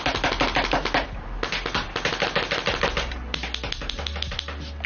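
Airsoft rifle running a Polarstar Kythera mechanical HPA engine, fired on full auto in three rapid bursts of sharp pops. The last burst is short and is followed by a few single shots.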